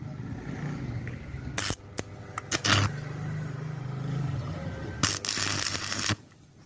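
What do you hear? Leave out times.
Electric arc welding of a steel sprocket onto a bicycle chainring: crackling, spitting arc with short sharp bursts.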